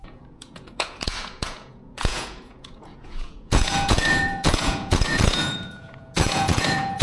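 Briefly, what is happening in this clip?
PTS Mega Arms MKM AR15 gas blowback airsoft rifle firing, mostly short full-auto bursts of rapid shots with brief pauses between them, plus a few single shots. Steel targets ring after some hits.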